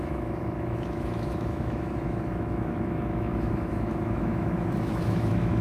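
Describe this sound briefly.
Steady drone of a boat engine running on the water, its pitch unchanging throughout.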